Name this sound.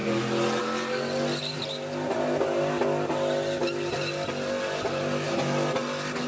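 pickup truck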